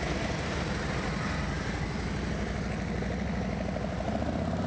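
Police touring motorcycle's engine running at low speed as the bike rolls slowly past, a steady low rumble.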